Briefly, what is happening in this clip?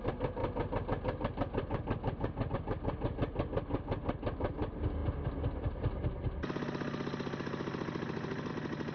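Two-wheel walking tractor's single-cylinder diesel engine running under load while hauling a loaded trailer, a fast, even beat of firing pulses.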